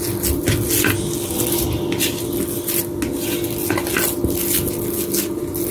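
Hands kneading a soft, crumbly dough on a stainless steel plate: faint, irregular squishing and rubbing, with light taps of fingers and dough against the metal.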